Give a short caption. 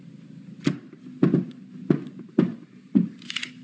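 Paper banknotes being handled and crinkled.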